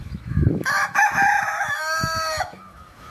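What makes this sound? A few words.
rooster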